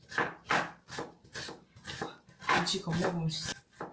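Chef's knife chopping onion and spring onion on a wooden cutting board: about ten uneven knife strikes in four seconds, the loudest a little under three seconds in.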